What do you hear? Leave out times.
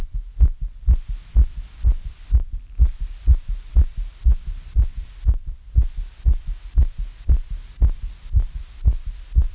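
Human heartbeat recovering after exercise.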